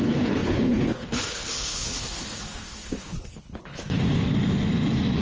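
Regional passenger train at a station platform, running with a loud low rumble. About a second in, a loud hiss of air takes over for a couple of seconds, and the rumble returns near the end.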